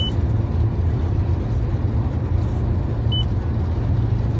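Two short high beeps from the car's touchscreen infotainment unit as the unpair prompt is confirmed, the first about a quarter second in and the second about three seconds later, over the steady low hum of the idling car in the cabin.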